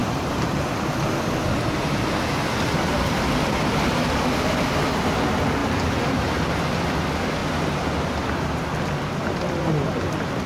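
Heavy rain pouring steadily onto a flooded street and lawns, an even hiss that grows a little louder around the middle.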